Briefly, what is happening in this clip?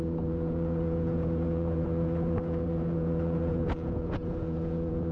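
Outboard engine of a polyethylene jetboat running at a steady speed while the boat travels over the water.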